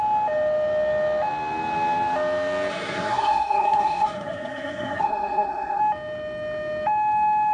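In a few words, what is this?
crossing alarm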